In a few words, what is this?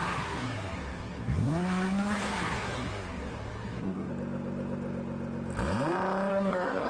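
car exhaust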